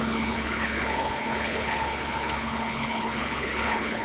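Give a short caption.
Sanitaire commercial upright vacuum cleaner running steadily with a motor whine as it is pushed over carpet, with occasional light crackles as grit is sucked up.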